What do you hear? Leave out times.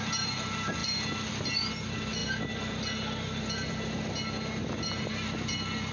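Miniature amusement-park train running, its motor humming steadily and its wheels clicking regularly over the rails.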